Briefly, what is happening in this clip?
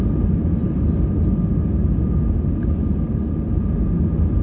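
Airbus A320's twin turbofan engines spooling up to takeoff thrust, heard from the cabin.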